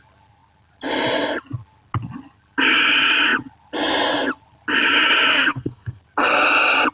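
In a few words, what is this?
barn owl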